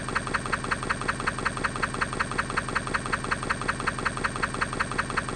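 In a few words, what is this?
buzz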